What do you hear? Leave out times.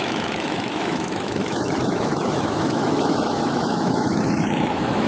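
Several go-kart engines running as karts lap the track, a steady drone whose pitch drifts up and down.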